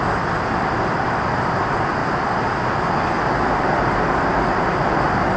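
Steady outdoor background noise, an even hiss-like rumble with no distinct events, under a faint, steady, high-pitched insect drone.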